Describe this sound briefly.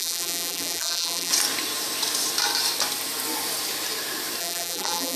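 Wire spider skimmer clinking and scraping against a metal kadhai as fried mathri strips are scooped out of the oil, with the hot oil sizzling faintly underneath. Several sharp clinks.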